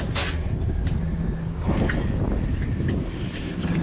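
Wind buffeting the microphone, over a steady low hum, with a few short knocks and rustles as the seat cushions and gear are handled.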